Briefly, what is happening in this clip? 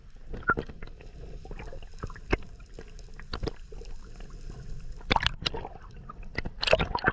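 Underwater sound picked up by a camera in the sea.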